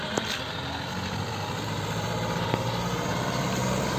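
Hino Dutro light truck's diesel engine running as the truck drives closer, a low steady drone that grows gradually louder as it nears.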